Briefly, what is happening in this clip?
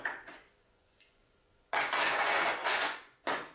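Hard plastic Duplo blocks and marble-run pieces clattering and clicking in short irregular bursts, with quiet gaps between.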